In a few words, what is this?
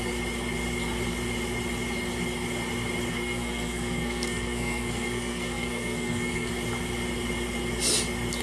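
hum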